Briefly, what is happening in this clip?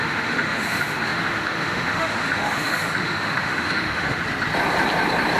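Double-decker coach engine idling.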